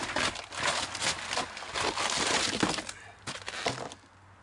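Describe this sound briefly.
Cardboard box being tipped over and opened: a quick run of scrapes, knocks and crackles from the cardboard flaps and foam packing.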